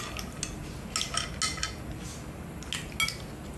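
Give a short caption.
Serving utensils clinking and scraping against a frying pan and a glass serving bowl as spaghetti with clams is dished out: a series of sharp clinks in small clusters, some ringing briefly.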